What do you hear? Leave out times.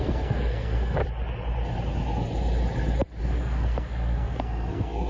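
EMR Class 222 Meridian diesel multiple unit rolling along the platform. Its underfloor diesel engines and wheels make a steady, loud low rumble.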